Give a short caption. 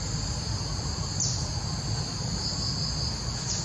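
Insects chirring steadily in a high, pulsing drone over a steady low rumble, with a few short high chirps and falling calls scattered through.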